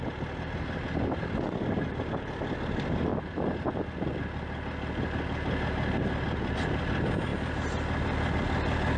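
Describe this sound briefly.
Truck engine running steadily.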